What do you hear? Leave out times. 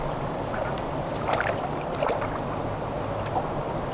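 Wind-driven water lapping against the hull of a small jon boat, with several short, sharp slaps and splashes over a steady low hum.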